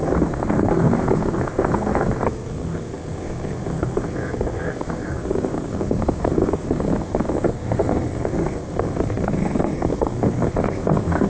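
Hooves of several horses clopping irregularly on a dirt track as riders move along at a walk. A steady low hum and a thin high-pitched whine from the worn videotape run underneath.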